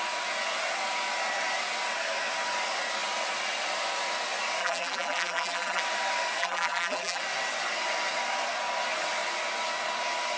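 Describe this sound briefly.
Handheld hair dryer blowing steadily with a thin whine, drying a paint top coat over crackle glaze so that the finish cracks.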